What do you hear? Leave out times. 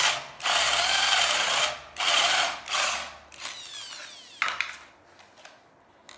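Corded hand drill boring concealed-hinge cup holes through a white-laminated cabinet door panel with a wide flat-bottomed bit.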